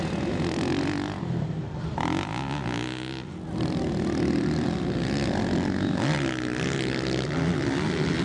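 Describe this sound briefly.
Motocross bikes racing on a dirt track, their engines revving up and down as they are ridden through corners and over jumps. The engine sound changes abruptly several times.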